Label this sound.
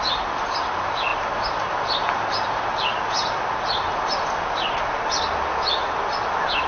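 bird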